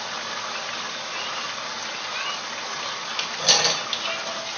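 Ground beef in sauce sizzling in a frying pan, a steady frying hiss. About three and a half seconds in, a louder scrape as a wooden spatula stirs the meat against the pan.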